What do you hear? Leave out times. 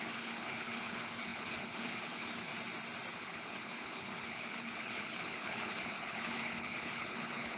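ENZ Bulldozer sewer jetting nozzle firing high-pressure water jets backward, a steady loud hiss of spray. Under it, a jetting rig's engine and pump run steadily with a low hum.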